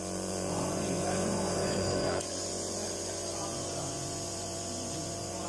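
A plastic bag holding a garment crinkles as it is pushed into place on a bag-sealing press, stopping about two seconds in, over a steady machine hum.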